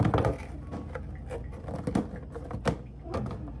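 Thin clear plastic clamshell food container crackling and snapping as its lid is worked open and a croissant lifted out: a quick burst of crackles near the start, then a few single sharp snaps.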